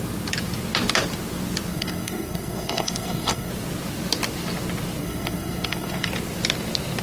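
Scattered clicks and taps from a Toshiba Portege convertible tablet laptop being handled, with its screen touched and the laptop moved. Two sharp clicks come about a second in, followed by lighter, irregular taps.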